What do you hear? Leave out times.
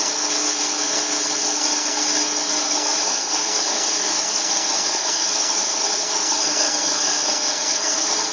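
Ultrasonic cleaning machine for quartz crystal oscillators running: a steady high-pitched hiss over a lower hum that comes and goes.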